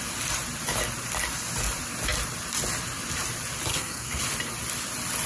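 Dried shrimp and pecans sizzling lightly in a stainless steel pan, with irregular clicks and scrapes of chopsticks stirring them against the pan.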